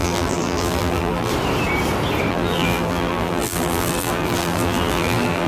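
Backyard ambience: a steady outdoor background hiss with a few short bird chirps, and one brief sharp click about three and a half seconds in.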